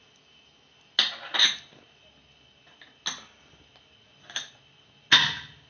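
Aluminium pressure cooker's lid and whistle weight being set in place: five sharp metal clinks with a short ring, about a second apart.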